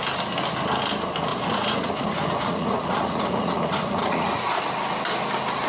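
Old Karger lathe running under belt drive from its electric motor: a steady hum and whir, with a wooden handle pressed down on the moving belt to damp the spindle vibration, which lessens but does not go away. A single sharp tick about five seconds in.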